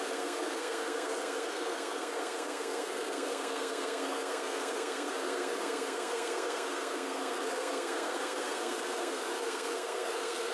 Bees buzzing around tree
As I walked underneath this tree this morning, I had to go back to capture this incredible sound of countless bees buzzing around the tree's blossoms...
spring, buzzing, insects, flowers, field-recording, Bees, garden